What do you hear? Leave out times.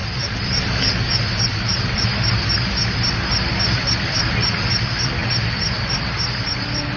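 Crickets chirping faintly.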